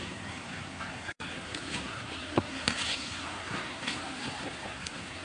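Honking calls of farm fowl over a low steady hum, with a couple of sharp clicks.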